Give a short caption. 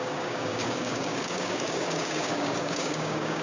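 Glass VSMF mixing machine running, its rotating arm churning cooked chicken in a stainless steel bowl to shred it. A steady machine hum.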